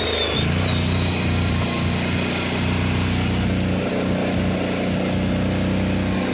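Can-Am 1000 XMR's V-twin engine running steadily, a low drone; the engine note dips and shifts briefly just after the start.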